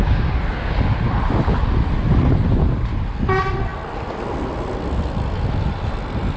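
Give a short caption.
Road noise from a bicycle ridden in city traffic.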